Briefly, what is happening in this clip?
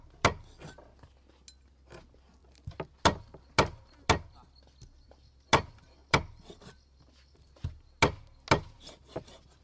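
Cleaver chopping through raw chicken feet onto a thick wooden chopping block.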